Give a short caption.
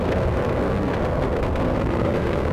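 Kolb Mark III ultralight's pusher engine and propeller running steadily in cruise, a loud constant drone mixed with wind rushing over the microphone.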